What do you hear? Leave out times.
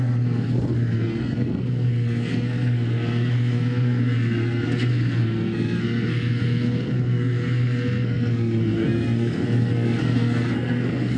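Claas Jaguar 900 self-propelled forage harvester and a Fendt Vario tractor with its silage wagon running steadily while chopping grass, a loud continuous engine drone with a deep hum.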